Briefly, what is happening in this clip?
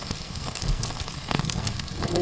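Braai fire with steak on the grill, crackling and sizzling: irregular sharp pops over a steady hiss.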